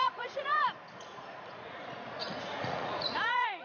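Basketball sneakers squeaking on a hardwood gym floor during a fast break, with a basketball bouncing. There are several short squeaks in the first second and another quick run of squeaks near the end.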